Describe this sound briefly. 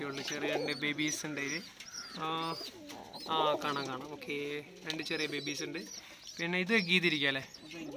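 Domestic pigeons cooing in a wire-mesh cage close by, with a man's voice talking over them.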